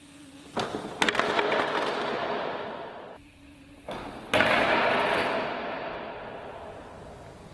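Trials bike and rider crashing onto a hard stage floor during a failed trick. A sharp clattering crash comes about half a second in, and a louder crash near the middle. Each one rings out in a long echo through a large warehouse.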